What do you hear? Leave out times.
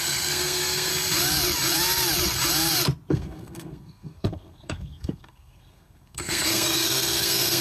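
Ryobi cordless drill drilling pilot holes in a wall.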